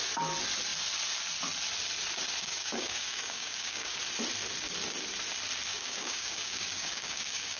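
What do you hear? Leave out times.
Chopped hogweed stems, lettuce and spring onion sizzling in hot oil in a frying pan, a steady high hiss. A few knocks and scrapes come through as a wooden spatula stirs them.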